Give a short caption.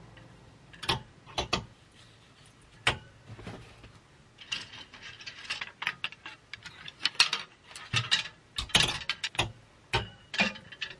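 Wooden clothes hangers clacking against each other and scraping along a wire closet rod as clothes are slid along and rehung: a long run of sharp, irregular clicks and clatters, some in quick clusters.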